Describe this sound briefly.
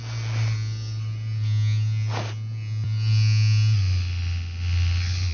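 Handheld electric vibrating massager buzzing steadily.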